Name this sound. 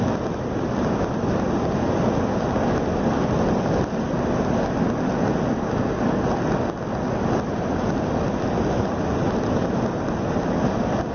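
car interior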